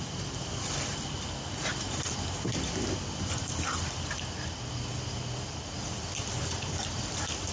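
A dog at play on a lawn: one brief whimper a little under three seconds in, among scattered faint clicks.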